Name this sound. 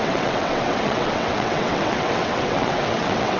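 stream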